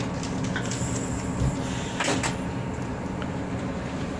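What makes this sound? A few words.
surgical instruments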